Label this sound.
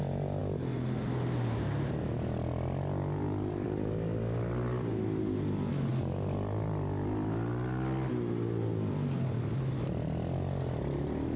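motorcycle engine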